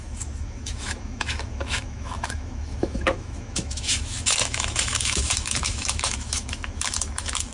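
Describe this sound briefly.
Small plastic bags of diamond-painting drills crinkling and being snipped open with scissors, and the tiny plastic drills pouring with a rattling patter into plastic storage bottles.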